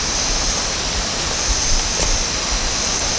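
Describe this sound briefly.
Forest ambience: a steady high-pitched insect drone over a low rustling hiss, with a few soft bumps.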